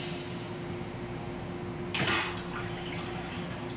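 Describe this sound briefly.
Metro-North M7 railcar toilet flushing.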